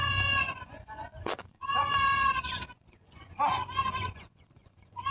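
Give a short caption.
Goats bleating.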